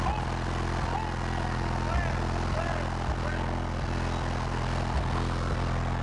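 An engine running steadily with an even, unchanging low drone, with people's voices calling out over it.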